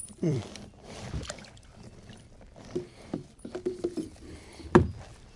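Hollow knocks and clunks on a plastic pedal kayak (Old Town Sportsman 120 PDL) as a freshly landed bass and a fishing rod are handled aboard. The knocks are irregular and ring briefly, with the loudest one about five seconds in.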